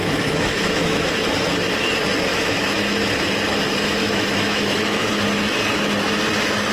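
Electric blender motor running steadily at speed, grinding chopped lemons with water into juice: an even whirring hum.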